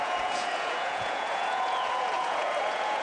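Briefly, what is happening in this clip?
Large audience applauding steadily, with a few voices calling out over the clapping.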